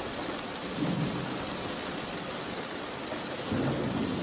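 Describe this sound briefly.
Steady rain falling.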